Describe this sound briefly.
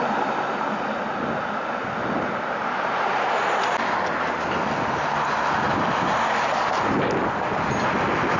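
Toronto CLRV streetcars running along street track amid passing car traffic.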